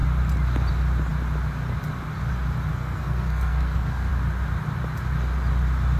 Soundscapes > Other
Generators hamming during blackout